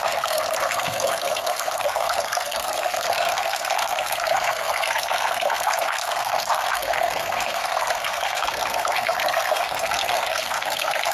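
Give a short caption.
Running water splashing steadily, growing gradually louder.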